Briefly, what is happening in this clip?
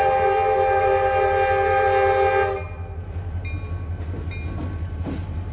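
CSX freight locomotives' air horn sounding a long chord.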